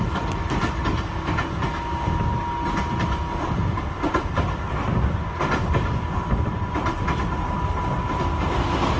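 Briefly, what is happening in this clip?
JR 205 series electric commuter train running, heard from inside the car: a steady low rumble of wheels on rail with a steady high whine and occasional clicks over the rail joints.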